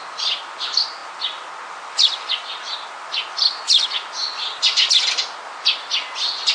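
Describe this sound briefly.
Small birds chirping outdoors.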